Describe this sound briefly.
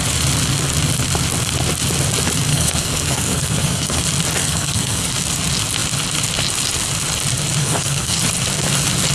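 Thick rib steak sizzling on a steel grill plate over the hot coals of a folding Firebox camp stove: a steady fat-spitting hiss flecked with fine crackles.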